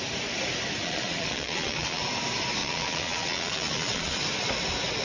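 Toy trains running around plastic-track loops, a steady whirring and rolling of their motors and wheels.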